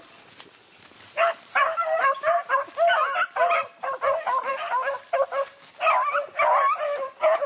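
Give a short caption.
A pack of beagles baying as they run a rabbit.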